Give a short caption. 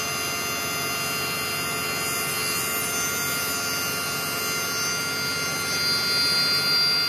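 A running machine giving a steady hum with hiss and several steady whining tones.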